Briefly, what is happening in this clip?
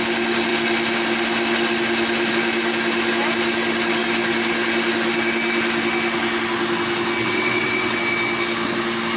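KitchenAid Artisan stand mixer motor running steadily, its whisk whipping egg whites and hot sugar syrup into Italian meringue; a constant hum with a thin higher whine.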